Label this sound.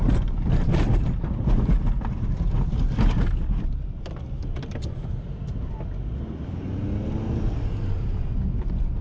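pickup truck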